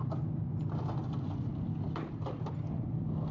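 Heavy diesel excavator engines running steadily at a scrap yard, with irregular clanks and knocks of scrap metal being handled.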